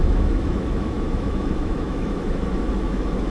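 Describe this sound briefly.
Car driving at low speed, heard from inside the cabin.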